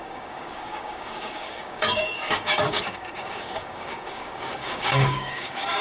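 Metal stove chimney pipe sections being handled and fitted together: scraping and rubbing of metal on metal, with two sharp metallic clanks, about one and a half seconds in and again about four and a half seconds in. The second clank is louder and rings on briefly.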